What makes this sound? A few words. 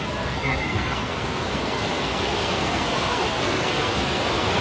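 ambient noise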